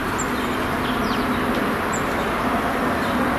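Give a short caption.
Steady hum of a distant helicopter circling overhead.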